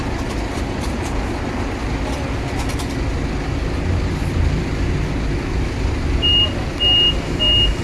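Road traffic: a steady low rumble of engines and tyres. Near the end, three short high beeps about half a second apart.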